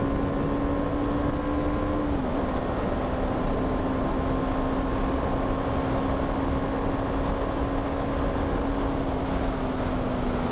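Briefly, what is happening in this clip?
BMW G310R's single-cylinder engine pulling hard at full throttle under heavy wind noise.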